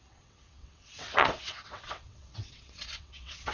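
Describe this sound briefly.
Pages of a large hardcover book being turned by hand: a few faint paper rustles and flaps.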